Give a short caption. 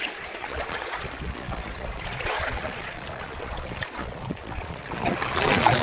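Wind blowing across the microphone with small waves lapping against rocks, rising and falling in uneven gusts.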